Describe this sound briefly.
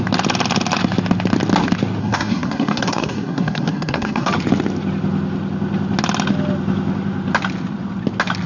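Blank-fire gunfire from a WWII reenactment battle: rapid machine-gun bursts and scattered single shots, over the steady running of the StuG assault gun's engine under the microphone.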